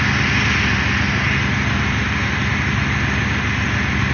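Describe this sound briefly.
Fire engine's diesel engine running steadily.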